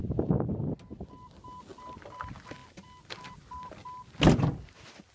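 A vehicle's rumble cuts off abruptly about a second in. A Jeep's warning chime then beeps about three times a second for some three seconds. Around four and a half seconds in comes a single loud thump of the car door shutting.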